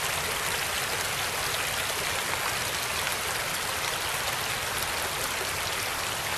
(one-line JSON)
{"title": "Alp Grüm, Poschiavo, Schweiz - Bergbachgeplauder Aqua da Palü", "date": "2016-08-03 15:14:00", "description": "Wassergurgeln -gemurmel -plätschern. Wasser im Bergbach - eifach verspielte Natur", "latitude": "46.37", "longitude": "10.02", "altitude": "1946", "timezone": "Europe/Zurich"}